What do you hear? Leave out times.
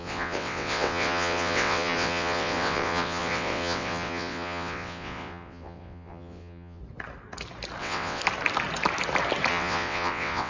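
Audience applauding in two spells.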